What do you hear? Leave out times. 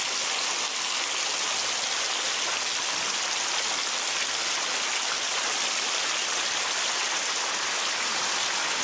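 Heavy rain falling steadily, splashing on pavement and outdoor furniture.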